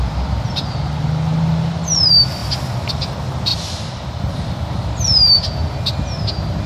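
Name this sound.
bird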